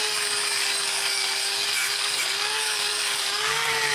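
Angle grinder with a wire cup brush running against an old steel adjustable spanner, scouring it clean: a steady motor whine under a bright scratching hiss of wire on metal.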